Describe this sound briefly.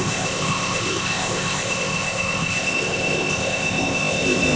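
Router spindle of a Semac SM-CNC-1300A router-bit jigsaw running with a steady high whine while its bit cuts a curve through a thick laminated wood blank fed by hand.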